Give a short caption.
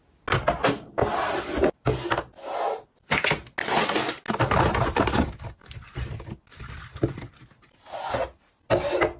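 Close-up handling of food storage containers: a glass jar and its bamboo lid clinking and knocking, eggs tapped down into a clear plastic egg tray, and plastic containers clacking.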